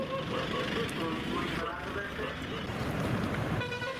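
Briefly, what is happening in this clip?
Police motorcycles riding past in a convoy, their engines running.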